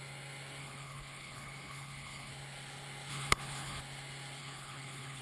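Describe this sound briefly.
Boat's outboard motor running at a steady cruising speed, a constant drone.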